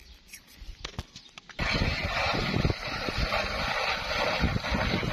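A cow being hand-milked, with squirts of milk hissing into a plastic bucket over loud, steady outdoor noise. The noise starts abruptly about two seconds in, after a quieter stretch of faint clicks.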